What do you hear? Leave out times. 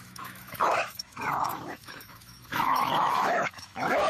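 Two dogs growling and snarling in rough bursts as they wrestle in play.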